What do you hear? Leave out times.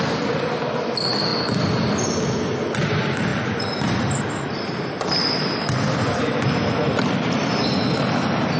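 A basketball being dribbled on a wooden gym floor, with repeated sharp bounces, over players' and onlookers' voices in a large sports hall.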